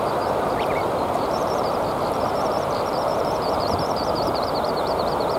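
Steady rush of a shallow river running over stones. Over it a small bird sings in quick, high twittering notes from about one and a half seconds in, with one short call just before.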